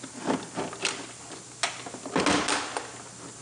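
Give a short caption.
A pry bar working a wedged engine air box loose: scattered clicks and knocks.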